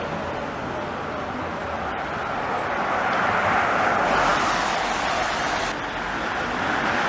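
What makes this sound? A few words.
tram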